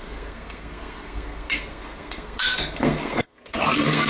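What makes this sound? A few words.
hand mixer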